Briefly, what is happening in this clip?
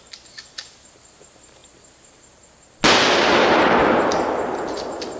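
Pyrotechnic IED simulator charges going off one after another.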